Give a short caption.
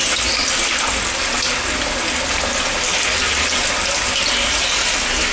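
Marinated fish pieces deep-frying in hot oil in a wok.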